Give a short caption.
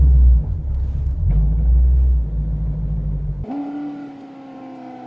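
Shelby GT350's 5.2-litre flat-plane-crank V8 heard from inside the cabin while driving.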